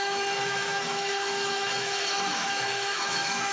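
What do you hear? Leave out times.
CNC router spindle running at speed while a V-bit carves into plywood: a steady whine over the noise of the cut.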